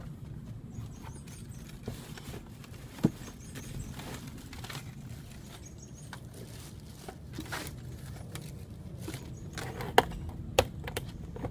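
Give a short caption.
Unpacking noises from a large cardboard box, its foam packing blocks and the plastic-wrapped tile saw being handled: scattered knocks and thumps.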